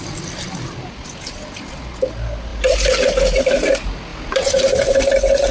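Clear liquid poured from a plastic bottle into a metal tin of dark paint, then a flat wooden stick stirring the mix, chattering against the inside of the tin in two bouts of a second or so each.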